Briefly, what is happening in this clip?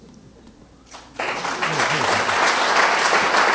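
Audience applauding.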